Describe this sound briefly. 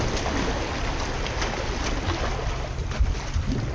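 Sea waves washing among the boulders of a rock breakwater, a steady rush of water with a low rumble underneath.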